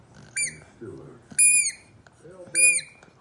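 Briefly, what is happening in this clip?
Rubber squeaky dumbbell toy squeezed in a corgi puppy's jaws.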